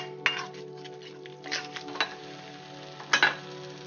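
A spatula scraping and stirring onions, tomatoes and spices in a metal wok as they sizzle. There are a few separate scraping strokes, the loudest right at the start and another about three seconds in.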